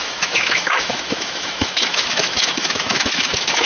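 Paper and card handled on a tabletop: light rustles and a few soft taps, the loudest about a second in.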